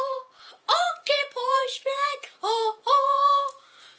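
A high voice singing unaccompanied: a string of about six short, held notes with brief breaks between them.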